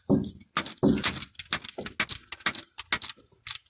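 Hand-lever grease gun being pumped into a grease fitting on a combine harvester: a run of sharp metallic clicks and clacks, about three a second.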